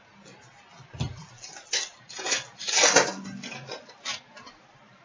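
Hockey card pack being opened by hand: the foil wrapper crinkling and the cards sliding and flicking against each other in a string of soft, short rustles and clicks starting about half a second in.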